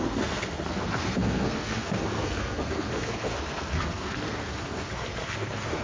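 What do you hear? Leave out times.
Steady noisy wash of flowing floodwater and wind, with a few brief knocks.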